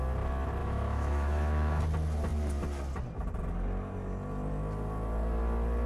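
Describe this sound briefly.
Bond Mini Car's Villiers two-stroke engine, very loud from inside the cabin, pulling hard with its pitch climbing under acceleration.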